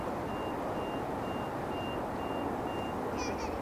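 A vehicle's reversing alarm beeping at one steady pitch about twice a second over a steady low rumble. The beeping stops about three seconds in, and brief high chirps follow near the end.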